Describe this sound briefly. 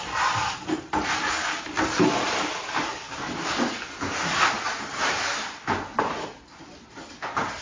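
Irregular scraping and rubbing strokes of a tool worked against a hard surface.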